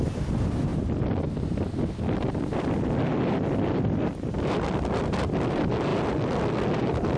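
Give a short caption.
Strong, gusty wind buffeting the microphone.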